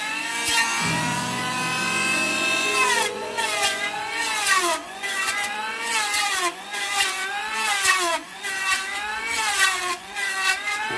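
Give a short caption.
Electric hand planer running as it shaves a hardwood board. Its motor whine dips in pitch each time the blade bites into the wood and rises again as the cut eases, over and over in quick repeated passes.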